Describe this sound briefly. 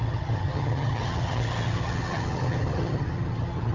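NI Railways C3K diesel multiple unit pulling away and passing close by, its engine a steady low drone that grows louder.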